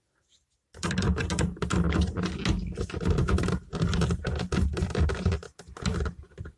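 Screwdriver and fingers levering push-on spade lugs off metal switch terminals inside a plastic shower casing: a dense, irregular run of small clicks, scrapes and knocks, starting about half a second in.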